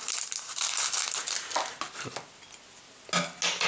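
A foil trading-card booster pack crinkling and crackling as it is handled and its top is cut off with scissors. The rustling is irregular, with a sharp click near the end.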